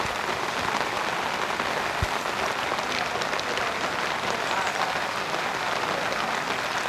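Steady rain falling, an even hiss of drops with faint ticks of single drops scattered through it.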